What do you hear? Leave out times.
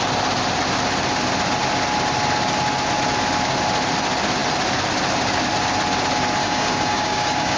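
Sand washing plant running: a vibrating dewatering screen driven by two vibration motors shakes wet sand.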